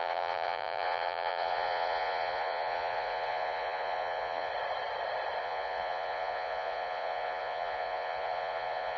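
Steady rushing hiss of water filling a tender, played from a Broadway Limited (BLI) model water tower's sound module through its small speaker, slowly fading.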